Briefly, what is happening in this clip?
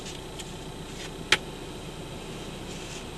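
Steady low vehicle rumble heard from inside a parked car's cabin.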